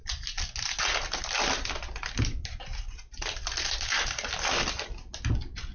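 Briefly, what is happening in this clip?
Foil-type wrappers of 2024 Topps Heritage baseball card packs crinkling and tearing as packs are handled and ripped open, in a series of irregular bursts.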